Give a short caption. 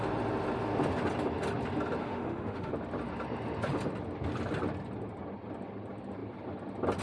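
A microbus-based dual-mode vehicle running in bus mode on the road, heard from inside the cabin: engine and tyre noise, with the engine note shifting in pitch.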